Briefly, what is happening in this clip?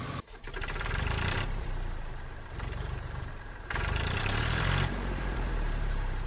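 Engine sound of a heavy vehicle idling steadily.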